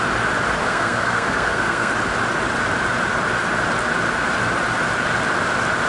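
Steady rain downpour, with rainwater pouring off a roof edge in a stream and splashing below.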